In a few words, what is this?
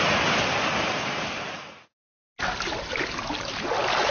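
rain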